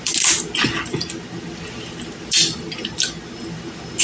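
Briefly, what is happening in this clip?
Eating snow crab legs: scattered soft clicks and cracks of shell and mouth sounds.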